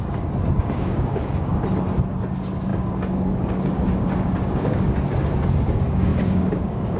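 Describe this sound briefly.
Union Pacific freight train's tank cars and boxcars rolling past, wheels rumbling and clicking over the rail joints.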